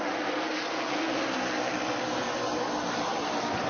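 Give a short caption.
A field of Outlaw Super Late Model stock cars racing on a paved oval: a loud, steady, layered drone of many V8 engines with pitches rising and falling as cars pass.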